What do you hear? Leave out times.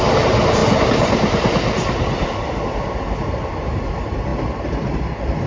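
Freight train of loaded open box wagons rolling past, the wheels clicking over rail joints.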